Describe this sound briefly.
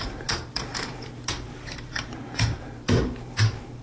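Casino chips clicking against each other as they are picked up off the craps layout and stacked in the hand. The clicks come singly and in short runs at irregular intervals.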